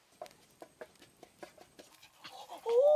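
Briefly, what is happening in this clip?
A dog howls.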